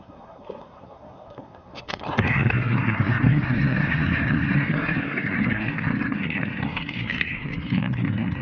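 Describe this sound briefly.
Water slapping and sloshing against a Hobie kayak's hull at the waterline.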